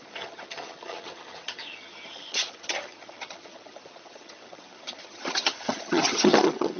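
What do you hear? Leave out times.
Ferrets scurrying and scuffling around cardboard boxes and furniture: scattered light taps and patters.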